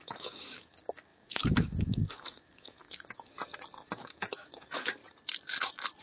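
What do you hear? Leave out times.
Close-miked mouth sounds of eating.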